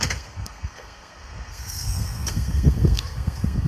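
A car's hood being unlatched and lifted open: a few short, sharp clicks and knocks from the latch and the hood panel, spread over a few seconds.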